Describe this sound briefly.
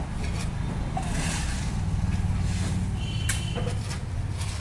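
Concrete being mixed on a building site: a steady low machine hum with irregular scraping and clattering strokes on top.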